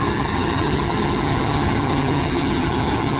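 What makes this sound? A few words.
garbage truck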